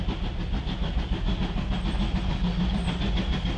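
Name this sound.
steam train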